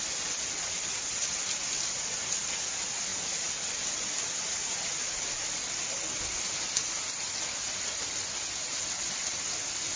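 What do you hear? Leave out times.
Steady hiss of heavy rain falling onto a flooded paved lane, pattering into the sheet of running floodwater.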